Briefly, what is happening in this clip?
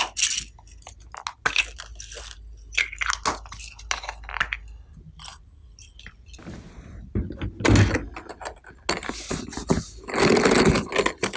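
Scattered sharp clicks and taps of small plastic containers being handled and set down.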